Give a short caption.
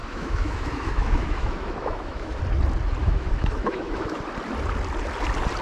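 River water splashing and lapping against a paddled canoe, with wind gusting on the microphone.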